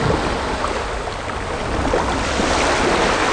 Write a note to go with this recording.
At the beach, Sound of the waves, Zoom H6 +Rode NT4